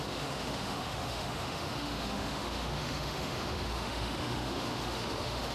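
Steady rushing background noise with no breaks or sudden events, like flowing water.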